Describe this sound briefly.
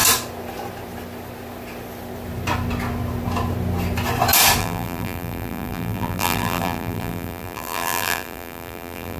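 Plastic nest box and wire bird cage being handled: scattered light clicks, rattles and rubbing of plastic against wire as the nest box is hung on the cage front.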